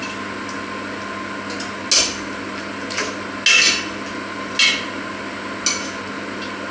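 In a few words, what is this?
cooking pot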